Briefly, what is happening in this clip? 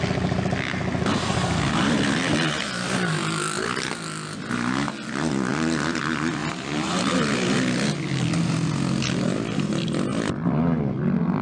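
Several racing ATV engines revving, their pitch rising and falling as the quads accelerate and back off around a dirt motocross track.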